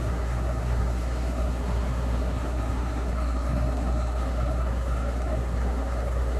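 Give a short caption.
John Deere 9650STS combine's six-cylinder diesel engine idling steadily.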